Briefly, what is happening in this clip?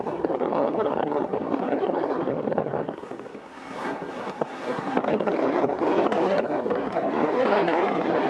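Wind buffeting the microphone on the open deck of a moving ship.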